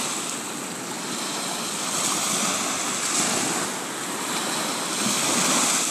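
Small sea waves washing onto a beach: a steady surf hiss that swells twice, most strongly near the end.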